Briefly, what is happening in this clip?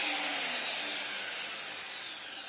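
DeWalt DWS780 sliding miter saw running free at full speed with a high motor whine.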